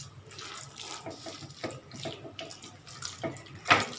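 Spatula stirring thick, creamy white-sauce pasta in a pan: soft, wet squelching and scraping strokes, with one louder scrape near the end.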